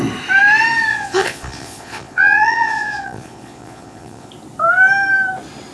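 Domestic cat meowing three times, each meow rising and then falling in pitch, spaced about two seconds apart.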